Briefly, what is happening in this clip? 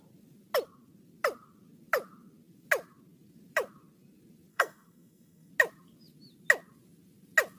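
Watercock (Gallicrex cinerea) calling.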